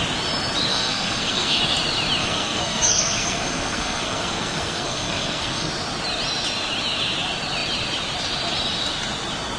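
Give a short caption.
Birds chirping and calling over a faint steady background hiss.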